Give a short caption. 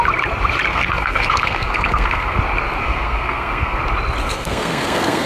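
Rushing stream water.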